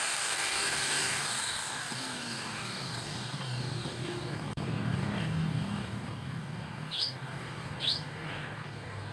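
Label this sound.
power drill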